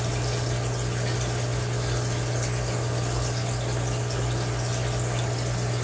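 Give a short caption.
Aquarium filter outflow splashing steadily into the tank water, over a steady low hum.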